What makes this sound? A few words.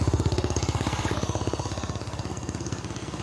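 scooter engine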